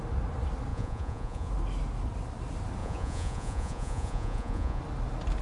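Car engine idling while the car is stopped, heard from inside the cabin as a steady low rumble.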